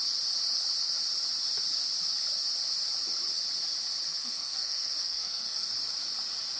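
Shallow stream rippling over stones under a steady, high-pitched drone of rainforest insects, the insects the louder of the two.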